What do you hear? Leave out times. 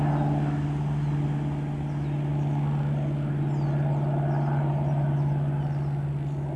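Single-engine high-wing light aircraft flying overhead, its piston engine and propeller giving a steady drone with an even engine note.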